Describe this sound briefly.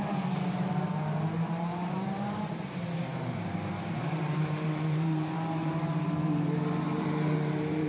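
Several small touring race cars passing at speed on a wet track, their engines revving and changing pitch as they go by, with tyre hiss and short lulls between passes.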